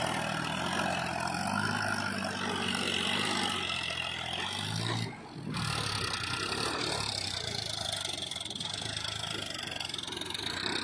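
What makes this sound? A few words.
tractor engine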